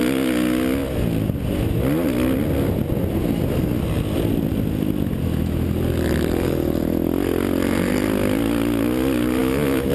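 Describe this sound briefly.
Motocross bike engine at full race pace, heard from the rider's helmet camera, its pitch rising and falling again and again as the throttle is opened and shut through the corners and jumps of a rough dirt track.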